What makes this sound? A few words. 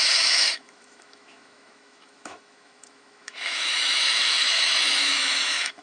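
vape airflow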